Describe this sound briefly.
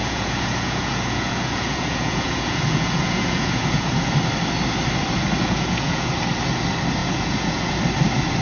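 Kobelco excavator's diesel engine running steadily over a constant rushing noise.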